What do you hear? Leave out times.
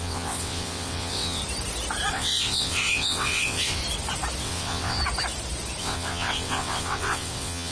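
Ducklings peeping in short, scattered high calls throughout.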